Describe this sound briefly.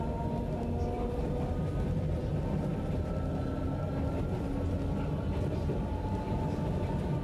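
Yokkaichi Asunarou Railway 260 series electric train running along the track, heard from its cab: a steady rumble of wheels on rail with several held tones of motor whine above it that drift slightly in pitch.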